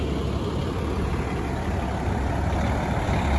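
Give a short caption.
Heavy diesel engine of a 2007 Peterbilt 386 semi tractor running at idle, steady and low.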